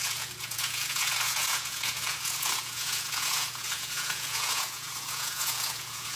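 Pork rinds being crushed by hand: an irregular run of dry crackling and crunching as the crisp rinds break into smaller pieces.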